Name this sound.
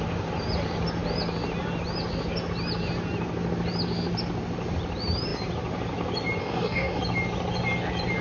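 bird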